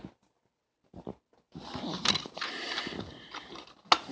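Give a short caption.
Hands handling a plastic DVD case and its disc: irregular clicks, taps and rustling as the case is opened and the disc is lifted out.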